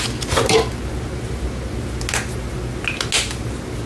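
One-dollar paper bills being handled and counted: a soft rustle of paper, then several crisp, separate snaps, the loudest about three seconds in.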